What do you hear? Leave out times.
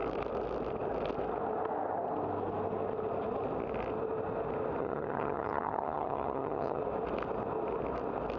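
Steady wind rush and tyre noise from a bicycle riding on asphalt, picked up by a bike-mounted camera's microphone, with a constant drone at one pitch running through it.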